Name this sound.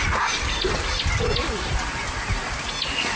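birds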